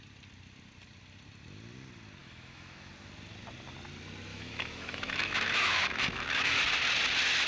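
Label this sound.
motorcycle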